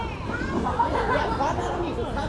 takasaki, public pool, ball play
a group of teenage boys playing water ball in the non swimmer pool. kids laughing, shouts, water movements and the smashed ball.
international city scapes - social ambiences